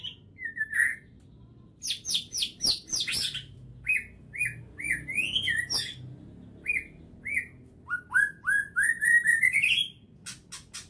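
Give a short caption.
Male white-rumped shama singing.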